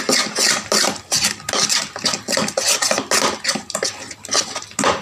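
A hand mixing thick ground green moong batter in a plastic bowl: a quick, uneven run of wet slaps and scrapes, about three a second.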